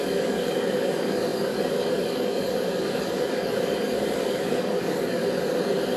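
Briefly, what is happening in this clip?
Forge running with a steady, unbroken rushing noise while a knife blade heats inside it for annealing.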